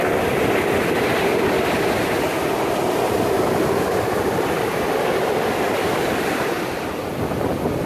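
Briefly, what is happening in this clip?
Small waves washing up the sand and drawing back in shallow water, a steady hiss that swells and eases slowly, with some wind buffeting the microphone.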